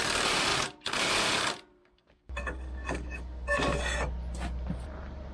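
Cordless impact wrench hammering in two bursts of just under a second each on rusted bolts. After a pause comes a quieter low steady hum with a few short metallic knocks.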